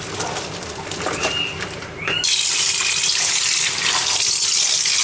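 Boiled cabbage and carrots sliding from an aluminium pan into a plastic colander in a steel sink, with light clatter. About two and a half seconds in, a tap comes on suddenly and water runs steadily onto the pan and vegetables in the colander, rinsing them.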